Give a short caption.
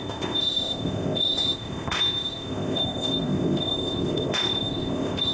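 Elevator floor-passing beeps.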